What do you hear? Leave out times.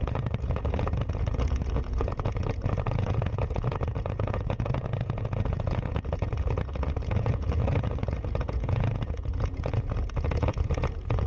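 Honda Pioneer 500 side-by-side driving over a bumpy dirt trail: the engine runs steadily under load, with frequent knocks and rattles from the vehicle jolting over the ground.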